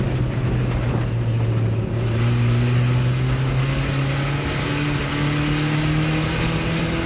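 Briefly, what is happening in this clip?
Dirt track race car's engine, heard from inside the cockpit under racing load. Its revs fall and climb again in a repeating cycle, easing off into each turn and accelerating back out down the straights, over about two and a half laps.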